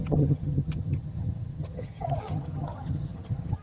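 Wind rumbling on the microphone, with a few handling clicks. Voices of other people talking can be heard in the background from about two seconds in.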